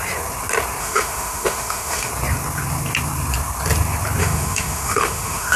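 Close-miked chewing: scattered soft mouth clicks and smacks, roughly one every half second to second, as a mouthful of food is eaten.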